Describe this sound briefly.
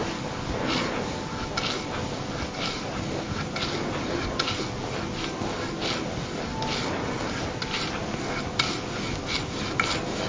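Brass gua sha scraper stroking firmly over oiled skin during a buttock massage.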